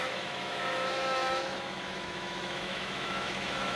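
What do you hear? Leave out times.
John Deere 2038R compact tractor's diesel engine running as the tractor moves past with its front loader.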